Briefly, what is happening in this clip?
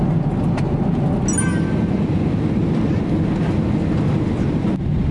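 Steady jet-airliner cabin noise: engine and airflow heard from inside the passenger cabin.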